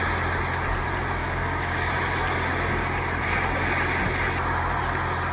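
A steady low mechanical hum under an even rushing noise, like a motor running, with no change throughout.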